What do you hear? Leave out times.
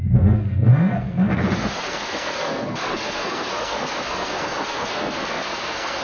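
Supercharged Honda Integra DC5's four-cylinder engine, heard from inside the car.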